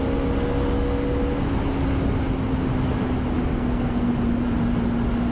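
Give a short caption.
Motorcycle engine running at a steady cruising speed of about 85 km/h, heavy wind and road noise on the rider's microphone. A steady engine hum holds under the rush, and a fainter, higher tone fades in and out a few times.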